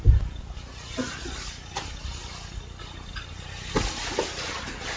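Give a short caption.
Handling noise.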